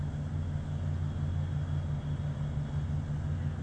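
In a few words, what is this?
boat engine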